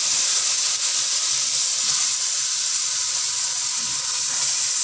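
Wet blended tomato, garlic and onion paste sizzling loudly in hot oil, a steady hiss as the masala fries.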